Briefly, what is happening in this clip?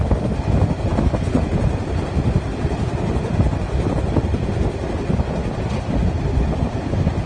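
Steam train running, its wheels clattering over the rails with a continuous rumble.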